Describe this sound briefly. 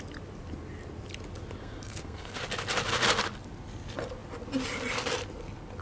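Two people chewing and crunching fried snacks close to the microphone: many small crisp crunches and mouth clicks.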